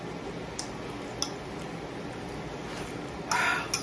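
Eating sounds: a person chewing a mouthful of food, with a few faint fork clicks and a brief louder rasp about three and a half seconds in.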